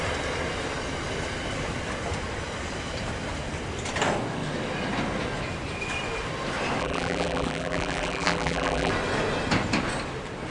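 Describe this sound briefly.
Diesel freight train passing close by.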